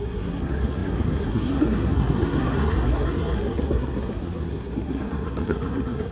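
Freight train of autorack cars rolling across a steel girder bridge: a steady, loud rumble of wheels on rail.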